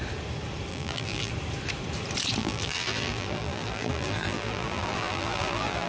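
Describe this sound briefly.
A pile of wet, freshly caught climbing perch being shifted by hand in a container: scattered knocks and rustles.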